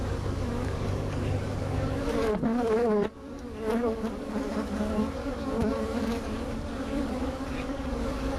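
Honeybees buzzing steadily around an opened hive, the buzz wavering in pitch as a frame crowded with workers is lifted and handled. Two sharp clicks stand out, about three and a half and about five and a half seconds in.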